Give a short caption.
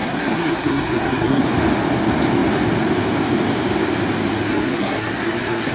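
Small waves breaking and washing up a sandy beach, a steady surf noise that swells and eases, with a faint low hum coming and going.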